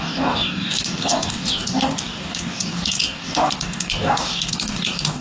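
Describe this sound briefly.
Small birds chirping again and again.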